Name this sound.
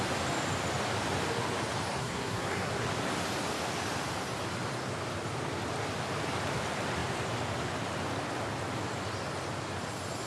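stream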